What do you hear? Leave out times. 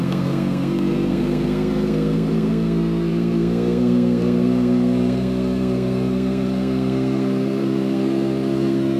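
2014 Kawasaki Ninja ZX-6R's 636 cc inline-four, through a Two Brothers aftermarket exhaust, just started and idling steadily.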